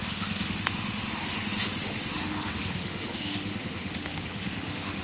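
A steady low motor drone runs throughout, with short high bird chirps scattered over it.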